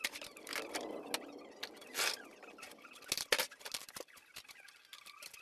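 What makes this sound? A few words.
band saw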